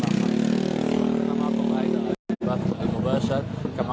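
A motor vehicle engine runs steadily close by on a busy street, with voices around it. The sound drops out completely twice in quick succession about two and a half seconds in, after which street voices continue.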